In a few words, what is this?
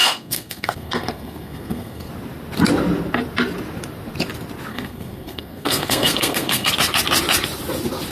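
power drill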